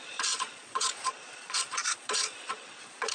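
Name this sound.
wrench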